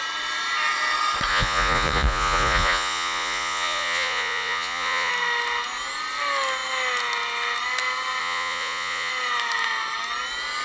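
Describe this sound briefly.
Plunge router with a 25.4 mm core box bit milling a groove in aerated concrete block. Its high motor whine dips in pitch and recovers as the cut loads it.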